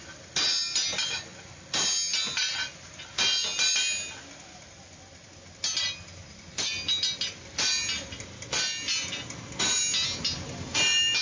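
Blacksmith's hand hammer striking iron on a small anvil while forging a chisel: about a dozen ringing clangs at uneven spacing, some in quick pairs, with a pause of a second or so a little after the middle.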